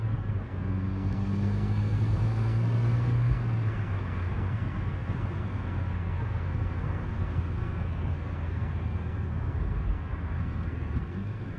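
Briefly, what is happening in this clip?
Mk6 Volkswagen Golf R's turbocharged 2.0-litre four-cylinder, fitted with an ECS Luft-Technik cold air intake, pulling gently through the gears, heard inside the cabin with the window down. The engine note climbs in several pulls over steady road and wind noise.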